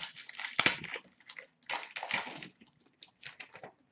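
Hockey trading cards and their wrapper handled by hand: irregular rustling and crinkling in three bursts, with the loudest crackle about a second in.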